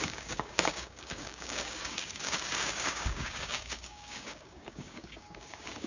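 Clear plastic shrink-wrap being torn and crinkled off a tablet's retail box. It is loudest over the first four seconds or so, then fades to faint rustling.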